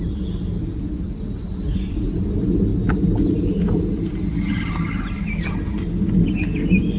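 Steady low rumble of open-air ambience with a few faint light clicks, and faint bird chirps about four and a half seconds in.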